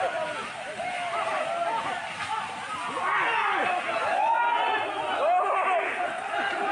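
A crowd of people shouting and calling at once, many voices overlapping, some calls louder than others.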